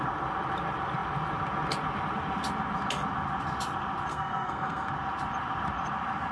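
Model train running on the layout: a steady motor hum with scattered sharp clicks from the track, the loudest about three seconds in.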